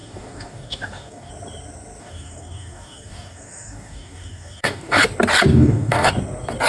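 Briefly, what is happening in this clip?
Metal spoon stirring and scraping against the side and bottom of an aluminium pot of milk and custard mixture. It comes in three spells.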